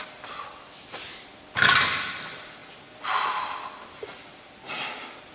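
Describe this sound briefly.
A man breathing hard from exertion during dumbbell front squats.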